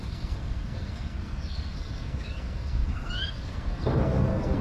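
Steady low rumble of wind on the microphone, with a few short rising bird chirps in the middle; the rush grows louder about four seconds in.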